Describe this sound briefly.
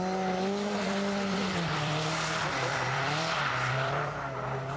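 Lada car engines revving hard as the cars drift on snow, the engine note climbing and falling again and again.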